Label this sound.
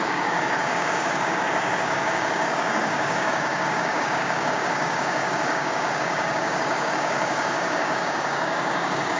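fire truck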